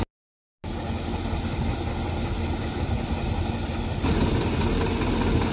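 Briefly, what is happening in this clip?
Diesel farm engines running steadily: a Kartar 4000 combine harvester unloading grain into a tractor trolley, with a Swaraj 724 XM Orchard tractor idling alongside.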